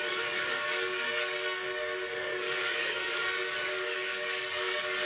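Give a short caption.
Steam locomotive whistle blowing one long, steady held blast of several tones together.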